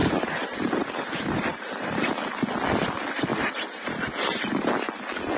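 Footsteps on packed snow, faint and irregular, as several people walk along a snowy path.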